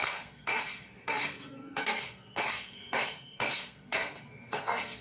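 A metal spoon scraping and knocking against the inside of a metal kadhai, about two strokes a second, each stroke ringing briefly: the pan being scraped empty of roasted dry coconut.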